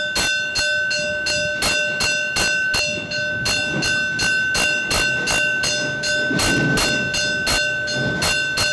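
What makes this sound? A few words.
bell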